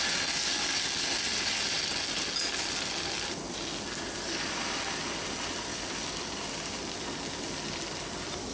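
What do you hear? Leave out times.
Small squid-and-vegetable pancakes (ojingeo-jeon) sizzling in oil in a ceramic-coated frying pan.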